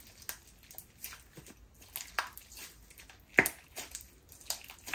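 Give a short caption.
Hands kneading and stretching slime, giving irregular sticky clicks, crackles and squelchy pops.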